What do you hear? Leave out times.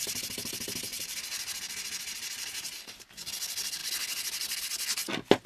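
Hand sanding with 180-grit sandpaper, sped up to double speed: long runs of fast, hissing rubbing broken by a few short pauses and sharp knocks.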